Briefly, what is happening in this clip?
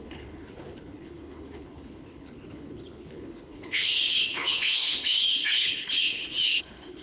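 Rhesus macaque squealing.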